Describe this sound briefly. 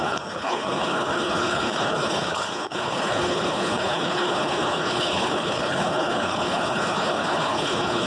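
Belt conveyor running: a steady, loud rushing noise of the moving belt over its idler rollers.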